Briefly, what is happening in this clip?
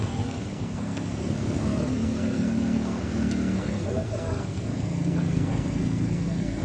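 Chapli kababs sizzling in a wide pan of deep, bubbling fat, a steady hiss. Under it runs a loud, steady low engine-like hum that shifts in pitch a few times, with people talking in the background.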